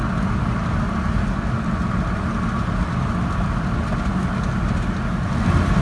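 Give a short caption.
Car driving along a road, heard from inside the cabin as a steady low rumble of road and engine noise.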